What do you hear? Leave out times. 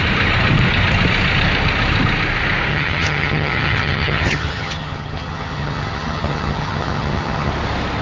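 Town-centre road traffic, with cars running and idling as a steady low rumble.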